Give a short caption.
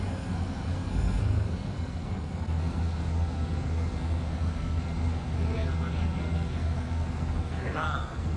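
A bus's engine and road noise heard from inside the cab at highway speed.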